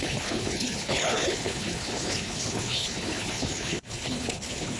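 Outdoor background noise with a sudden crackle about a second in that fades away, and a brief break about four seconds in.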